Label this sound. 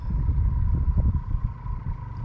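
rumble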